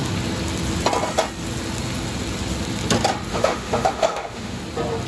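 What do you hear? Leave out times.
Chicken thighs sizzling steadily in oil in lidded steel frying pans.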